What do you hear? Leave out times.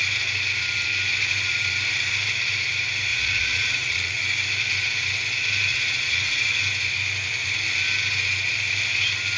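1986 Polaris Indy Trail 488 fan-cooled two-stroke snowmobile engine running at a steady speed while the sled rides along a groomed trail.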